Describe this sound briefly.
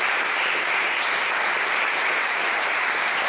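Audience applauding steadily and without a break, the dense clapping echoing in a church.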